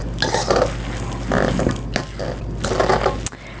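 A big fork stirring ground-beef meatloaf mix in a stainless steel mixing bowl: irregular scraping strokes with sharp clicks of metal on metal.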